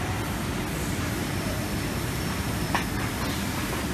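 Scraping robot running over steel grating: a steady mechanical rumble and rattle, with two sharp clicks about three seconds apart.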